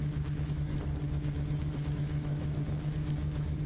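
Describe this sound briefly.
Yuneec Typhoon quadcopter's motors and propellers humming steadily in flight, one low hum whose pitch holds constant throughout.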